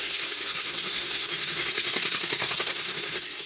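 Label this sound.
wood lathe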